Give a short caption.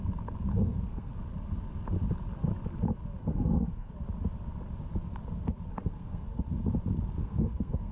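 Muffled underwater noise from a camera held below the surface: a low rumble of moving water with irregular knocks against the housing.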